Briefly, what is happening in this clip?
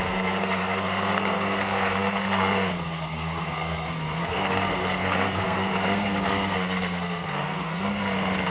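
Quadcopter's electric motors and propellers, heard through its onboard camera.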